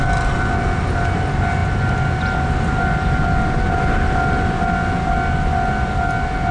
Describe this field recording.
Near the railroad tracks, Train traveling through, Zoom H6 +Rode NT4